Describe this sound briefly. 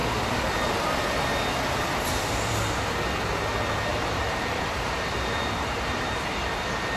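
Scania K410C coach's rear-mounted straight-six diesel running steadily as the double-decker bus drives off at low speed, a deep rumble with a low hum.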